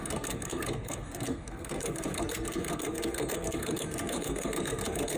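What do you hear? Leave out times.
Industrial shoe-sole stitching machine with a rotary hook sewing through a shoe sole: a rapid, even clatter of needle strokes.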